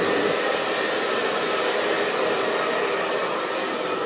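Handheld hair dryer running steadily: a constant rush of air with a held motor tone, blowing on a wet cat's fur to dry it after a bath.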